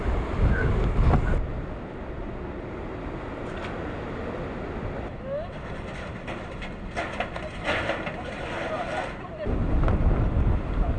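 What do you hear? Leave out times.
Typhoon-force wind gusting and buffeting the microphone.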